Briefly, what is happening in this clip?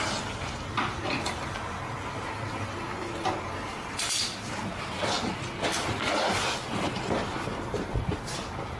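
Irregular metal clinks and knocks of hand tools and sway bar bushing hardware being handled under a truck.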